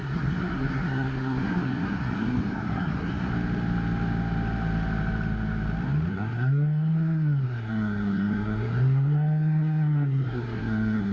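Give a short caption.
Electric motor and propeller of a Skyhunter FPV plane, heard through its onboard camera with wind noise: a steady drone.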